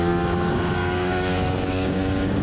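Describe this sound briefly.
Suzuki GSX-R150's single-cylinder engine running continuously, its speed sagging slowly and climbing back several times.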